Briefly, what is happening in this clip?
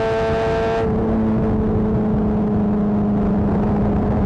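Motorcycle engine heard from onboard on a race track over steady wind rush.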